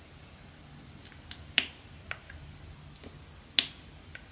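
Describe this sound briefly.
Diamond-painting drill pen setting round drills onto the canvas one at a time.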